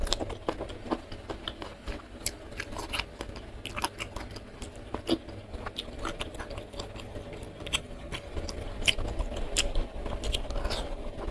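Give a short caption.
Close-miked chewing and biting of fried chicken and rice eaten by hand, with many sharp crunchy and wet mouth clicks.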